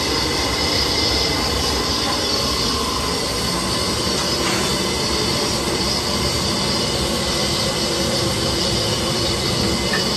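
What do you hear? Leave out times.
Steady rushing noise of a high-pressure gas burner firing under a large cooking pan.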